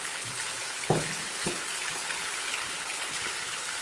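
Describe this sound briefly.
Onions and spices frying in oil in a non-stick pan, a steady sizzle with a few light knocks.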